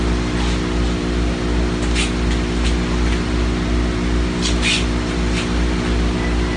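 Steady low hum of a running electric stand fan, with a few soft scuffs and taps from bare feet on an exercise mat during lunges, about half a dozen of them.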